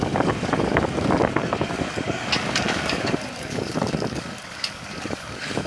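Burning brush pile crackling, with the diesel engine of a Deutz-Fahr Agrotron K 110 tractor running as its front loader pushes branches onto the fire. Wind buffets the microphone.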